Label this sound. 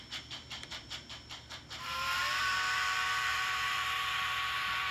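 model locomotive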